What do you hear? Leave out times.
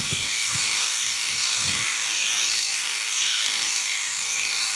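Corded handheld electric sheep-shearing clipper running with a steady motor whine as it cuts through a sheep's wool.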